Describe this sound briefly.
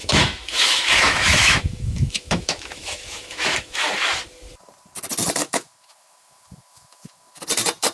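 Corrugated sheet-metal roofing panel being laid down and slid over the metal roof.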